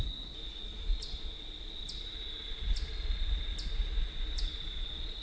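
Insects trilling: a steady high continuous trill, with short higher chirps repeating evenly a little under once a second over it. A sharp click sounds just after the start, over a low rumble.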